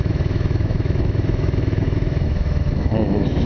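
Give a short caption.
Suzuki GS500E's air-cooled parallel-twin engine running under way, a steady low drone.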